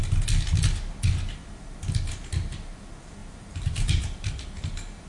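Computer keyboard typing in three quick runs of keystrokes with short pauses between, one sharper key press about a second in.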